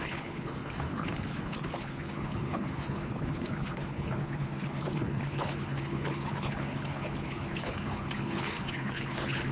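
Small boat's motor running with a steady hum at trolling speed, with wind on the microphone and a few faint clicks.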